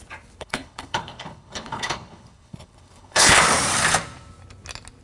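Cordless impact driver with a 16 mm socket hammering for just under a second about three seconds in, backing out a factory bump-stop bolt, with light clicks and rattles of tool and hardware before it.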